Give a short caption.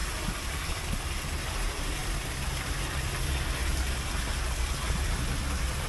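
Small waterfall spilling steadily into a koi pond, a continuous splash of falling water, with a steady low hum underneath.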